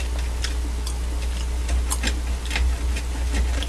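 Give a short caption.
Table knife cutting a macaron into pieces on a small tray: scattered, irregular small clicks and scrapes over a low steady hum.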